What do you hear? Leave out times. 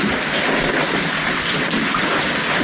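Steady rain falling.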